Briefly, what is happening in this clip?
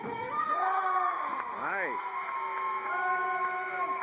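Basketball bouncing on a gym's wooden floor.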